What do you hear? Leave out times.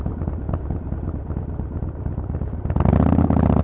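Harley-Davidson Forty-Eight 1200XL air-cooled V-twin running through loud Vance & Hines exhaust pipes while riding. The note is steady under throttle.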